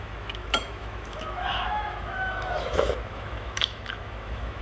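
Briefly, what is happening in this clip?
Close-miked eating: slurping batchoy broth and noodles off a spoon and chewing, with a series of sharp clicks from the spoon and mouth, over a steady low hum.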